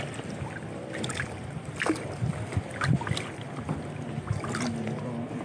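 Kayak paddle strokes in calm water: the blades dipping and dripping, with two sharper splashes about two and three seconds in.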